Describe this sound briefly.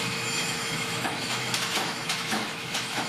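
Steady mechanical rush and constant hum of a blacksmith's forge.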